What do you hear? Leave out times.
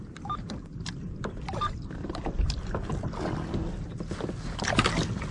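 Water sloshing and splashing against the side of a kayak, with wind buffeting the microphone in a low rumble and scattered knocks and clicks.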